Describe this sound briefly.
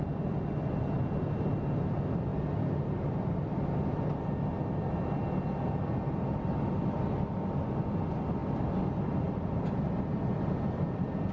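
Steady cabin drone of a Boeing 777 airliner in flight: engine and airflow noise, strongest in the low range.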